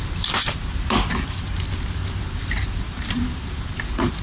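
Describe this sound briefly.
A few light clicks and knocks from hands handling a circuit board and its power cord, spaced out between stretches of near quiet.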